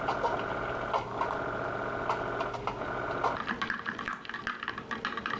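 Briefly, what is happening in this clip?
Keurig single-serve coffee maker brewing. Its pump hums steadily.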